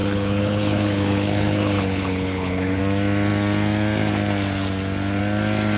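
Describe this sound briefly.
Petrol brush cutter's small engine running hard, its pitch dipping and rising under load as it cuts tall fodder grass.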